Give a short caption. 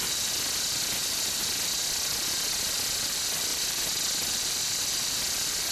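HOMEJOY electric hand mixer running steadily on low, its beaters whipping heavy cream in a stainless steel bowl, with a faint high motor whine.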